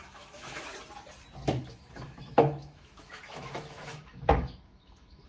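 Water being scooped from a drum and poured from a plastic dipper over an aloe vera leaf into a stainless steel sink, splashing, with three sharp knocks partway through.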